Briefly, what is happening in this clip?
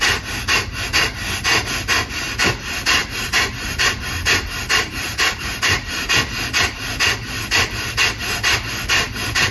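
Kapalbhati breathing.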